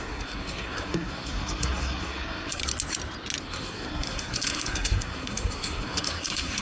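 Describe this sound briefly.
Metal climbing gear (carabiners and quickdraws) clinking in a few sharp clicks over a steady low rumble of handling and wind on the microphone while climbing.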